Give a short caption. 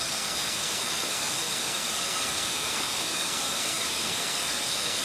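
Fighter jet engines running on the flight line: a steady loud rushing hiss with high whining tones over it.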